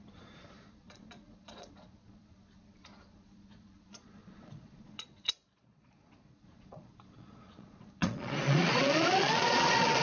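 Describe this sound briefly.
Metal lathe: a few light clicks and taps of the tooling being set.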